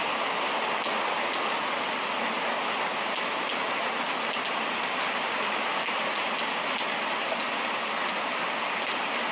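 Steady rain from a thunderstorm: a constant hiss with single drops ticking sharply now and then.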